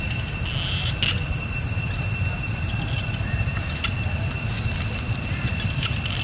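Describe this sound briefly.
Steady high-pitched insect drone over a low rumble.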